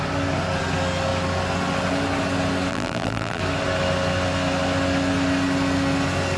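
Volvo EC160C excavator's diesel engine running under load, with a steady hydraulic whine that shifts in pitch as the bucket digs, lifts and swings over to the dump truck.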